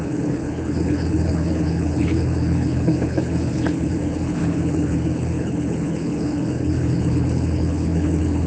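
A steady low mechanical hum that does not change, with crickets chirping faintly.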